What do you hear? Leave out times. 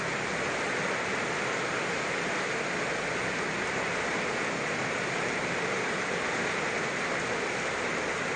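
Heavy rain pouring down onto the road, puddles and grass: a loud, steady hiss.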